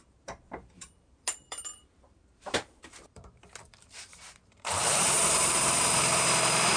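Small metallic clinks and knocks, a couple ringing briefly, as a small metal angle bracket is set in a bench vise. About five seconds in, a cordless drill starts boring through the metal bracket, a loud, steady drilling noise.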